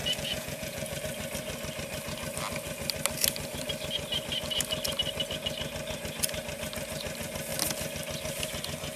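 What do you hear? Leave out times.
A small engine running steadily at idle, an even pulsed rumble with a constant hum, with a few brief high chirps over it.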